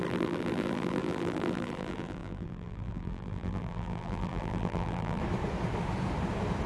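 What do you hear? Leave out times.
Electric commuter trains running on the line, in three edited segments.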